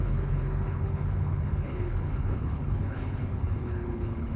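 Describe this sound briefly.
Scania K280UB city bus heard from inside while under way: its Scania DC09 five-cylinder diesel runs steadily through the ZF Ecolife automatic. The engine's pitch rises and falls several times as the bus speeds up and slows.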